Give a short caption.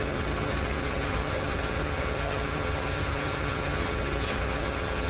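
Steady electrical mains hum in the microphone and sound system: a low buzz with many evenly spaced overtones over a faint hiss, unchanging throughout.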